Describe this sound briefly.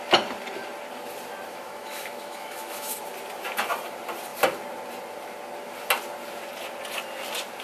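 A chef's knife cutting through a stack of flatbread wraps on a wooden chopping board, with scattered taps of the blade against the board.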